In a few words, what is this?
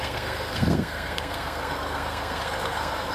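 diesel locomotive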